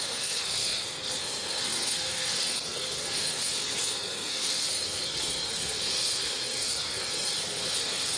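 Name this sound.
helicopter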